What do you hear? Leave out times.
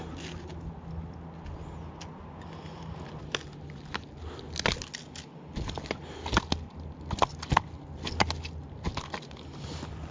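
Fishing pliers and a hard plastic lure's hooks clicking and scraping as the hooks are worked free of a snook's mouth.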